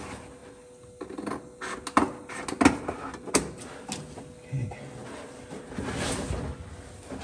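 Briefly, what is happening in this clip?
Stiff paper pattern pieces rustling and crinkling as they are handled and pressed into place.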